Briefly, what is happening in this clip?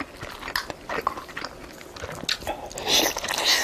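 Close-miked eating of large Korean dumplings from dumpling soup: wet chewing and biting.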